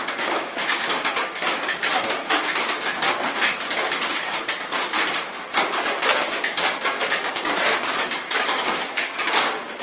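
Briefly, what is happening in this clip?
Rain falling steadily on a metal roof: a dense, even patter of countless individual drop hits with no let-up.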